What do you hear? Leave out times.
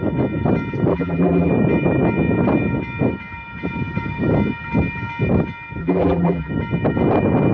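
Level-crossing warning bells ringing steadily while the crossing lights flash and the barriers are down.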